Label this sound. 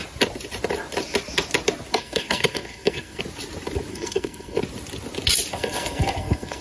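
footsteps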